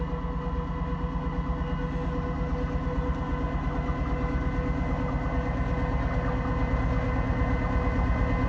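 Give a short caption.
Diesel locomotives of an approaching heavy-haul iron-ore freight train: a low engine rumble with a few steady tones above it, growing steadily louder as the train nears.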